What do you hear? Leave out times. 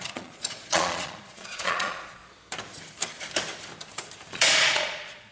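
Plastic right side cover of an HP Laser 100-series printer being pried off its snap-fit tabs: a run of irregular clicks, snaps and plastic scraping.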